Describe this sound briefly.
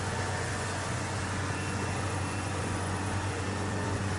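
A CNC router cutting a sheet of MDF, its spindle and dust extraction running without a break. It makes a steady machine noise: a low hum with several constant tones above it.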